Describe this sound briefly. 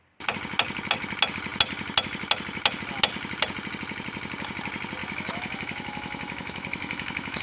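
Manual stick (arc) welding on a steel rail.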